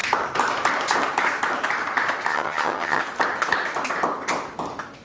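Audience applauding: a dense burst of hand claps that starts suddenly and dies away near the end.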